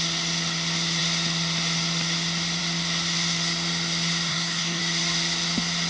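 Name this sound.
motorboat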